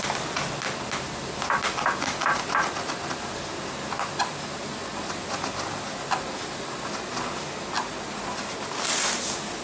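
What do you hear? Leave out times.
Metal embossing stylus working thin embossing foil: scattered sharp clicks and taps.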